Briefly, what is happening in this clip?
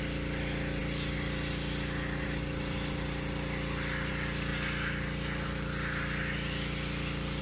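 Pressure washer running steadily with a constant motor hum, its water spray hissing and swelling louder at several moments as the jet plays over the car's bodywork.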